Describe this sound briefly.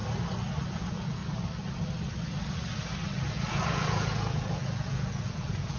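A motor vehicle engine running steadily, heard as a low rumble.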